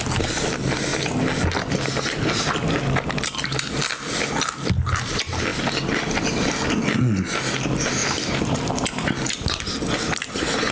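Loud, close-miked chewing of a chicken sandwich and macaroni, with dense wet mouth clicks and smacks throughout. Twice there is a short, low, falling hum.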